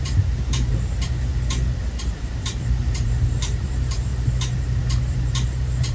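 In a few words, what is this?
cuckoo clock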